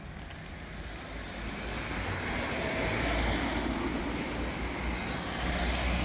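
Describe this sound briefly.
A vehicle passing by.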